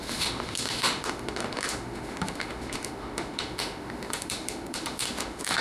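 Clear plastic packaging crinkling and clicking in irregular snaps as it is pulled open by hand.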